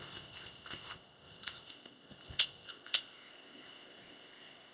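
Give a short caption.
Small handheld torch being clicked to light it.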